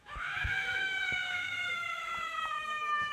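A woman's long, high-pitched wail or scream, held for about three and a half seconds and sliding slowly down in pitch, with a few faint knocks underneath.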